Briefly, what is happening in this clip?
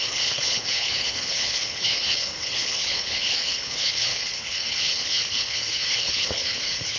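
Steady high-pitched chorus of night insects.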